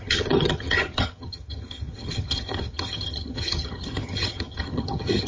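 Small fingerboard parts handled at close range while a truck is being fitted to the deck. It starts with a quick cluster of sharp clicks and knocks, then continues as lighter tapping and scratching.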